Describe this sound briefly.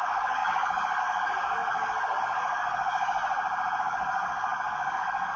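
Police car sirens sounding without a break, a loud, rapidly pulsing tone held steady.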